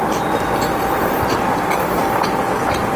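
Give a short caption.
Close-miked chewing of a mouthful of pizza.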